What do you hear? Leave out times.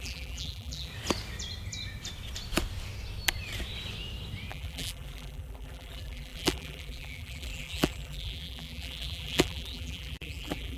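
Knife whittling a small wooden spork.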